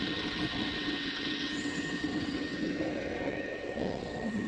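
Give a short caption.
Label slitting and rewinding machine running: a steady mechanical hum with a constant high whine from its motor and gear drive.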